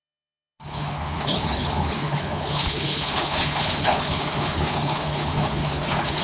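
Loud steady hissing rush over a low hum. It starts abruptly about half a second in, grows louder and brighter about two seconds later, then cuts off suddenly.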